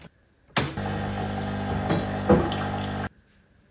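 De'Longhi espresso machine's pump humming steadily as it pushes water through the coffee. It starts with a click about a second in and stops abruptly a little after three seconds.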